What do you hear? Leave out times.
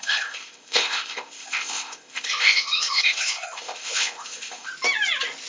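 Bubble wrap crinkling and rustling as a wrapped glass is pulled and unwrapped by hand, with short high squeaks over it several times.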